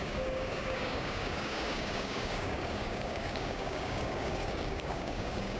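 Storm-driven bay water surging and crashing over rocks around a dock, with strong wind buffeting the microphone: a steady, heavy roar.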